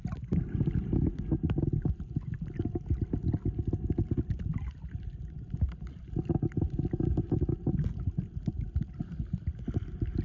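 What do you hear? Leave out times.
Muffled underwater sound over a coral reef.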